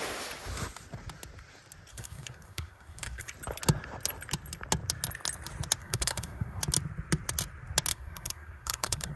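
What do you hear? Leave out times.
Wood fire of evergreen branches burning in a rusty metal burn barrel, crackling with many irregular sharp snaps and pops.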